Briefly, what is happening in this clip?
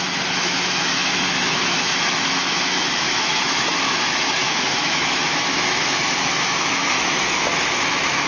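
Waste plastic film crushing and washing line running: steady machinery noise with a constant low hum.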